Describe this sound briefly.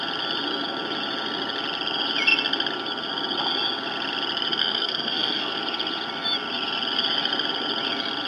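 A continuous high-pitched trilling chorus of calling animals.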